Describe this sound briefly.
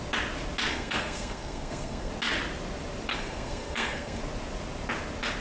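Chalk tapping and clicking against a blackboard as numbers and symbols are written: about a dozen sharp, irregular taps, with a faint scratching between them.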